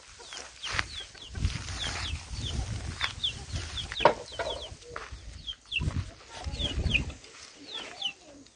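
Chickens clucking, with short, falling high calls repeating about twice a second. Scattered sharp knocks and a low rumble come and go underneath.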